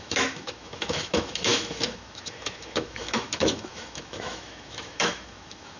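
Plastic screen bezel of an HP ProBook 4540s laptop being pried along its bottom seam with a hobby knife: about eight sharp, irregular clicks as its clips snap loose, the sign that the bezel is coming off.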